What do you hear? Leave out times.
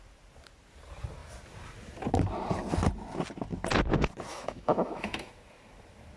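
Handling noise as a camera is moved and set in place inside a car cabin.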